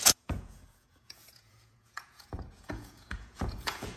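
A cordless driver runs briefly, driving a bolt into the metal compressor mounting plate, and stops abruptly. After about a second of near quiet, there is a run of light knocks and taps of metal parts on a wooden workbench.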